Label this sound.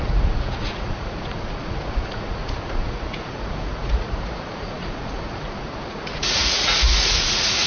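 insect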